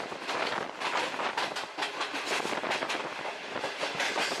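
Passenger train coach running at speed, heard from its open doorway: a fast, uneven clatter of wheels over rail joints on top of a steady rolling noise.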